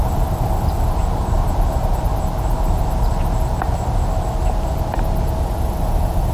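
Steady low outdoor rumble and hiss, broken past the middle by two sharp clicks about a second and a half apart.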